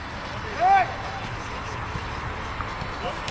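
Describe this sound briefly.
Footballers' shouts and calls on the pitch over steady background noise.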